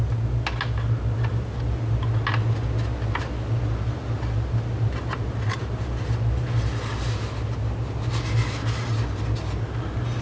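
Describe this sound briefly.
Hard plastic model kit hull parts being handled and fitted together: scattered light clicks, taps and rubbing, over a steady low hum.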